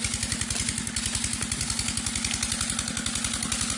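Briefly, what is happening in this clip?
Small engine running steadily, with a fast, even chugging beat over a steady low hum.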